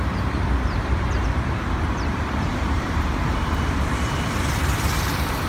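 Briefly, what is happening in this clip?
Airport apron noise: a steady low rumble of ground vehicles and engines.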